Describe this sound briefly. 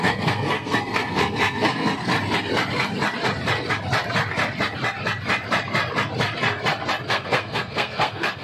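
Stone crusher running and breaking rock.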